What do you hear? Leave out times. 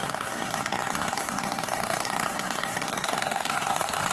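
HPI Baja 5B's small two-stroke petrol engine idling steadily, its pitch wandering slowly up and down.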